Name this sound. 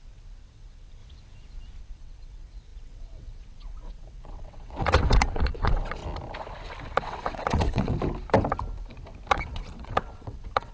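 kayak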